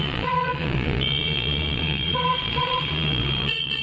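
Street traffic with several short vehicle horn toots, some in quick pairs, over a steady rumble of passing engines. A thin, steady high-pitched whine runs through the middle.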